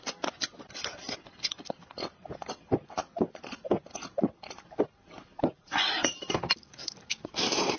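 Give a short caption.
Close-miked eating of spicy sauced noodles and fried chicken: wet noodle slurps and chewing, with crunchy bites. The sound comes in many short, irregular bursts, with a few longer slurps between them.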